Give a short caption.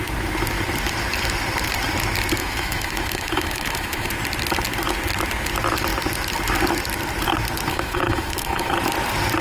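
Airflow rushing over a pole-mounted camera's microphone during a paraglider flight: a steady wind noise with scattered irregular clicks and taps.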